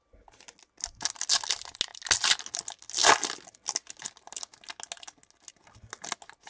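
Foil wrapper of a football trading-card pack crinkling as the pack is opened by hand. A dense stretch of crackling starts about a second in and is loudest near the middle, then thins to lighter, scattered crinkles.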